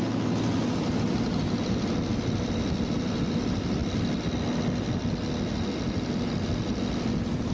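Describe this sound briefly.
Volvo D9 six-cylinder diesel engine of a generator set running steadily.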